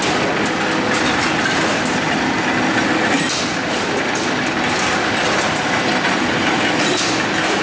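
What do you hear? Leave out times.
Steady din of a cold-rolled ribbed steel bar production line running, with irregular clanks of steel bars on the collecting and bundling table.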